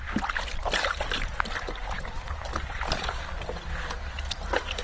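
Wet, irregular knocking and scraping of a knife cutting through a large sailfish, over a steady low rumble.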